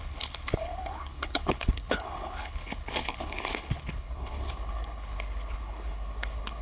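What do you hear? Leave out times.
Dry grass and straw crackling and a wicker basket being handled.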